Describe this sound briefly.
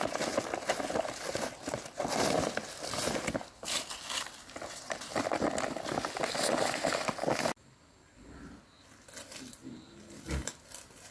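Bundles of long leaves and a woven plastic sack rustling and crinkling as the leaves are handled and packed into the sack, with many small crackles.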